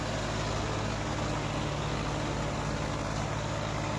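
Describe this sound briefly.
Diesel tractor engines running as a Mahindra 575 DI XP Plus tows, by chain, an Eicher 485 with a fully loaded trolley.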